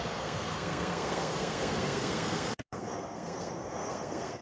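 A loud, steady rushing noise that cuts off abruptly about three seconds in, followed by a London Midland Class 350 electric multiple unit running past close by at speed, a rushing rumble with a high steady hiss.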